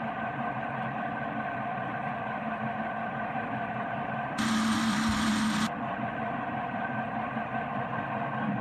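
Countertop electric blender running steadily, whipping garlic, milk and oil into a garlic sauce. About halfway through it gets louder for a little over a second.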